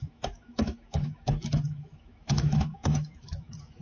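Typing on a computer keyboard: irregular keystrokes in short bursts with brief pauses between them.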